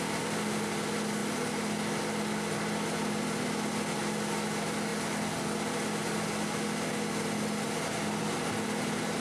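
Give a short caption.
Engines of tree-service equipment, a bucket truck and a wood chipper, idling steadily at a constant pitch.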